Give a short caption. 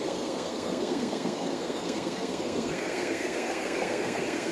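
Steady rush of a flowing river or stream over rocks.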